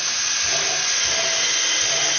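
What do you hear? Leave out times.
Passenger coaches rolling past on the rails with a steady rumble and clicking of wheels.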